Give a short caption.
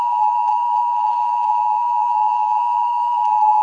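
Emergency Alert System attention signal: a loud, steady two-tone beep (the 853 Hz and 960 Hz pair) held without a break, the tone that precedes the spoken emergency message.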